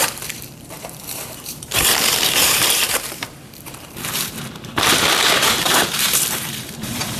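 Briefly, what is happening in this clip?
A paper bag rustling and crinkling in several bursts as it is shaken to coat fried twisted doughnuts in sugar.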